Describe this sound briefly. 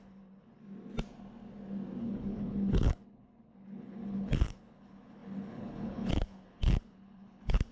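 MIG welder tack-welding a sheet-metal truck inner fender.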